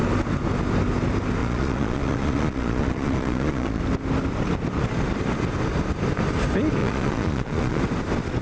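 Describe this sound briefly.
1997 BMW R1100RT's boxer twin engine running steadily while riding at road speed, with wind and road noise.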